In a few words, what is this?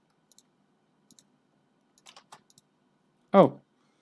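computer mouse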